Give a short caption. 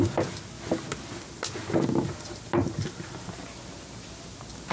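Wooden rolling pin rolling out tortilla dough on a floured wooden table: irregular knocks and thuds of the pin and hands on the wood.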